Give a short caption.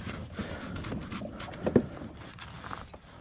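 Irregular light knocks, clicks and scrapes from handling a caught bass and unhooking a hard jerkbait on a kayak, over a steady background hiss.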